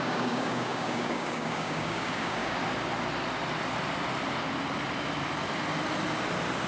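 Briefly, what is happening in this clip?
Fire engines and an ambulance driving past in traffic: heavy diesel engines and tyre noise.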